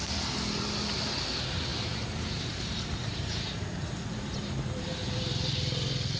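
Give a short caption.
Street traffic with motorcycles running past over a steady low rumble of engines.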